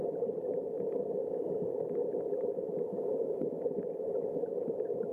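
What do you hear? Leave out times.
Muffled, steady rush of river current recorded underwater among the stones of a clear, flowing stream.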